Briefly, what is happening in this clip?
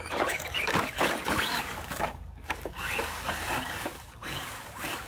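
Axial SCX10 RC crawler rolling over on a steep dirt bank: its motor whines with a wavering pitch.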